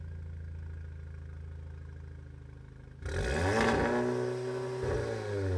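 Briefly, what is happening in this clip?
2015 Audi S3's turbocharged 2.0-litre four-cylinder, heard through an AWE Tuning SwitchPath turboback exhaust with a non-resonated downpipe.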